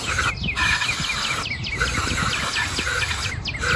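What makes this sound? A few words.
aerosol spray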